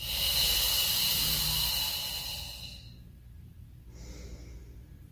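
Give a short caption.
A woman breathing hard during a Pilates pelvic tilt.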